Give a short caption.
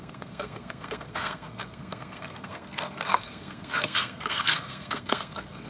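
Release liners being peeled off adhesive tape strips on card stock, worked loose with a pointed pick tool: faint, scattered scratching and crinkling of the paper liner, with a few louder peels.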